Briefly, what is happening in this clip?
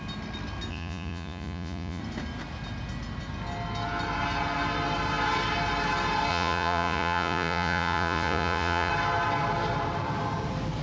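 A diesel locomotive rumbling as it approaches.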